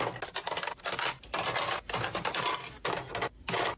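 Makeup brushes and small cosmetics clattering against white plastic drawer organizer trays as they are set in and moved around, a quick, uneven run of clacks and knocks.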